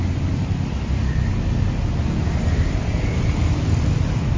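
Steady road traffic noise: motorcycles and cars passing close by, their engines running under a constant low rumble. A faint rising whine comes in about two to three seconds in.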